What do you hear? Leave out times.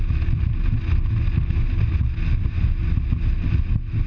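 Bass boat under way at speed: a steady loud rumble of wind buffeting the microphone, with the drone of the motor underneath.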